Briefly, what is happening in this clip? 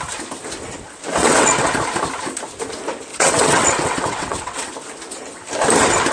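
Briggs & Stratton Quantum engine on a Craftsman self-propelled lawn mower running after a carburetor clean.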